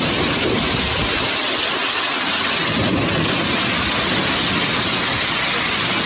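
Severe storm of wind-driven rain and hail: a dense, steady hiss of falling hail and rain, with strong wind gusts buffeting the microphone in heavy low rumbles. The gusts are strongest at the start and again about two and a half seconds in.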